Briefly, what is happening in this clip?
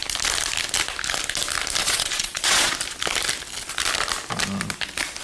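Plastic anti-static bag crinkling and rustling as it is handled and opened to take out a 3D printer's controller board.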